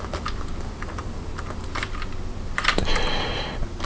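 A few faint, spaced-out computer keyboard key clicks, with a brief faint high-pitched whine late on.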